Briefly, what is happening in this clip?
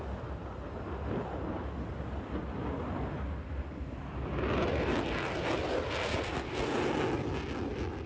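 F-35A fighter's single Pratt & Whitney F135 jet engine at high power with afterburner lit during a display pass.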